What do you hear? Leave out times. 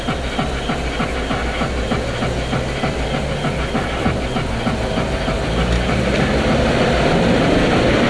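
Car engine and road noise heard from inside the cabin. It idles with a fast patter of ticks.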